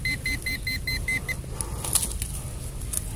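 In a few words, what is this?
metal detector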